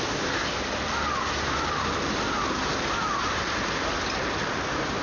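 A bird calls four short notes, each falling in pitch and evenly spaced, over a steady hiss.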